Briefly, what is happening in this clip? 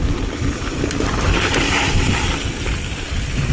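Mountain bike rolling along a dirt singletrack.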